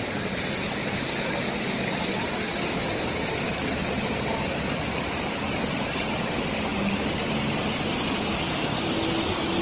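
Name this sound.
water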